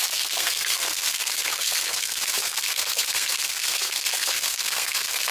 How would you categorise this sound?
Sound effects > Natural elements and explosions